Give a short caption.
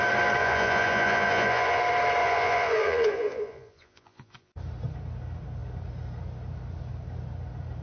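Mini-lathe motor and spindle running with a steady whine.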